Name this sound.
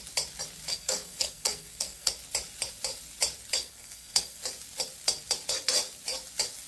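stirring spoon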